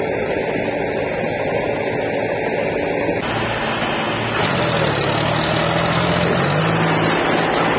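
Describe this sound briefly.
John Deere tractor's three-cylinder diesel engine running steadily.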